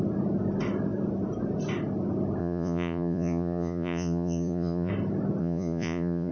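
A metal spoon spreading cream cheese over thin rolled dough: soft scraping strokes about once a second, over a faint steady hum.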